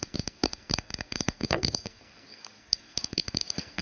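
Long fingernails tapping rapidly on a clear plastic lip balm tube, a quick run of crisp clicks that breaks off for about a second midway and then resumes.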